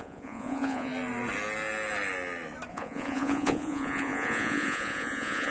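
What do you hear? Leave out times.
Cattle mooing: three long calls one after another, each rising and falling in pitch.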